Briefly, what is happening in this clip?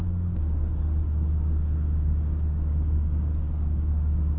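Car engine and road noise heard from inside the cabin while cruising on a highway.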